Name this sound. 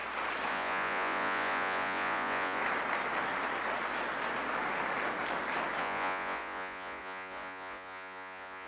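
applause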